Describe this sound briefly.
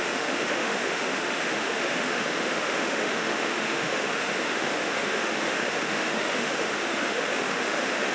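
Shallow, rocky river running steadily over stones, a constant rushing.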